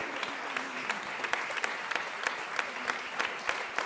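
Audience applauding steadily, dense clapping, with a few voices mixed in.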